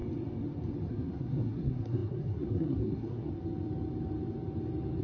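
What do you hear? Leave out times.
Class 390 Pendolino electric train running, heard from inside the passenger coach.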